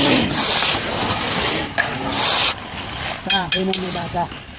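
Rasping strokes, several in the first half, followed by a few sharp clicks and short squeaks a little past halfway.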